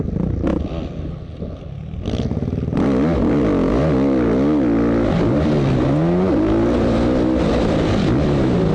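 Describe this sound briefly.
Motocross bike engine heard from on board the bike, very loud and revving up and down over and over as the rider opens and closes the throttle around the dirt track.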